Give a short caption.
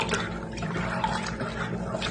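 Wire whisk stirring a thin liquid of water, eggs, oil and dried yeast in a bowl: faint sloshing with irregular light clicks of the whisk against the bowl, over a faint steady hum.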